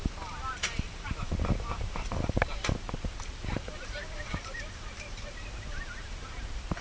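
A run of sharp clicks and knocks, densest from about one to three and a half seconds in, over a steady low rumble, with a few short chirping calls.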